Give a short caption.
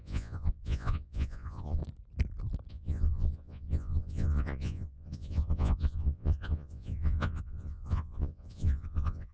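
Close wet mouth sounds and licking right on the microphone capsules of a Tascam DR-40X handheld recorder: a rapid, unbroken stream of sticky clicks and lip smacks, with deep thuds where the mouth presses against the mics.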